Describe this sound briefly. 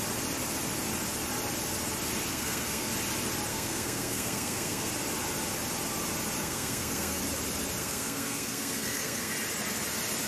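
Haas EC-400 horizontal machining center running a cut with flood coolant spraying.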